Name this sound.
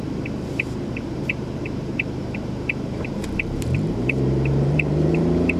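car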